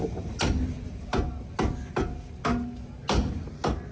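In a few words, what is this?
hammer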